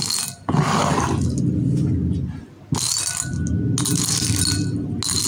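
Small round ice pieces from a pop-it mould clinking and rattling against each other and a ceramic bowl as a hand stirs through them, in four short bursts.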